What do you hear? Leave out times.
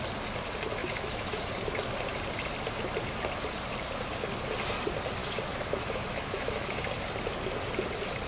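Steady rushing of a river.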